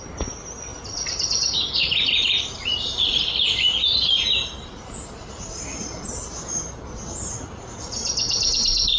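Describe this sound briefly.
Birds singing.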